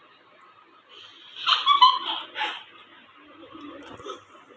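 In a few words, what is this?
child laughter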